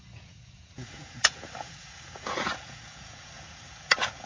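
Sliced sausage and potatoes frying in oil in an aluminium pot on a camping gas stove. The sizzling starts about a second in, with two sharp clinks of a fork against the pot and a short scrape of stirring.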